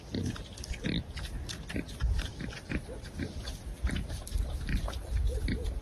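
Wild boar, a sow and her young, feeding close by: soft, irregular short grunts and rooting noises, with a few low thumps.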